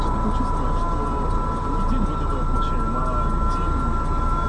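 Car engine idling, heard from inside the cabin as a steady low rumble, with two faint steady high tones above it and faint voices in the distance.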